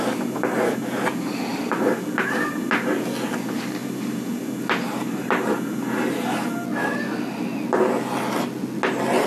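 White chalk drawing on a chalkboard: light scraping strokes broken by a series of sharp taps as the chalk strikes the board, at uneven intervals.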